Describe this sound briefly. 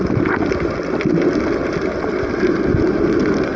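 Underwater sound picked up through a camera's waterproof housing.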